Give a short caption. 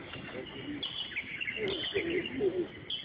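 Small birds chirping in short high bursts, four clusters of quick chirps, with people talking faintly underneath.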